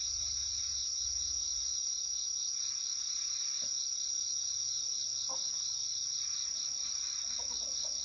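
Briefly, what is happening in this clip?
Insect chorus: a steady, high, rapidly pulsing trill.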